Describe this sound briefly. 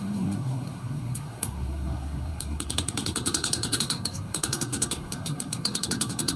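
Metal palette knife spreading and mixing thick wet acrylic paint on a smooth surface.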